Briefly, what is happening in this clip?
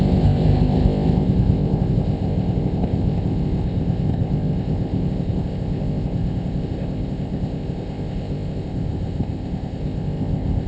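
Cessna 172's piston engine and propeller running steadily on the approach, with air rushing past.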